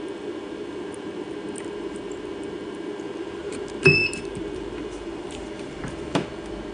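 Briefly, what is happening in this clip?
Resistance spot welder firing through a handheld welding handle: one sharp snap with a short beep as a metal strip is welded onto a battery cell terminal.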